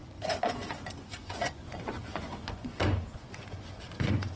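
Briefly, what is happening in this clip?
A series of knocks and clunks as a metal pot of wood chips is set down on the heating element inside a wooden smoker box and the smoker's wooden door is shut and its metal latch fastened.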